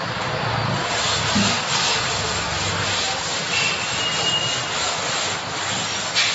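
Green chalkboard being wiped with a cloth: faint, repeated rubbing strokes, starting about a second in.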